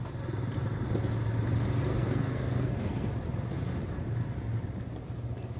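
Motorcycle engine running steadily at low road speed, with wind on the microphone and tyre noise over a rough, gravel-strewn dirt road.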